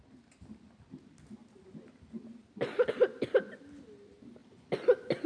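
Two short bouts of coughing, each a few quick coughs in a row: the first about three seconds in, the second near the end.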